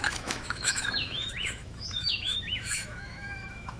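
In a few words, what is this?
birds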